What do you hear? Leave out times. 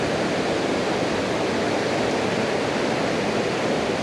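Mountain stream running high, rushing over boulders and small cascades in a steady roar of water.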